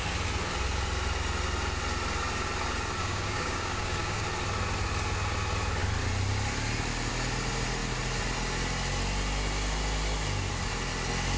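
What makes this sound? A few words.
scooter engine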